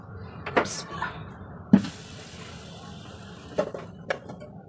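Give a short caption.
Cookware clanking on a gas stove: a steel pot lid lifted off and pans knocked and set down on the burner grates, about seven sharp knocks spread through.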